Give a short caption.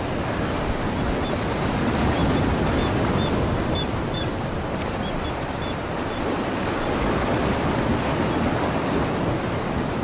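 Steady rushing wash of water and wind noise with slow swells in loudness.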